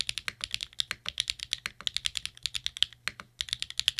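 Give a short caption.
Continuous typing on a NEO80 mechanical keyboard built with an FR4 plate, gasket-dumbbell mount, SWK Catmint switches and SW Foundation keycaps, with no foam inside.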